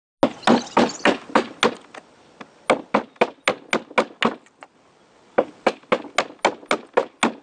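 Handsaw cutting through spruce gate timber in quick, regular strokes, about three or four a second, in three runs with short pauses between.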